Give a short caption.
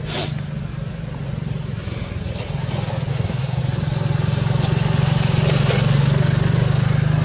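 A motor vehicle's engine passing by.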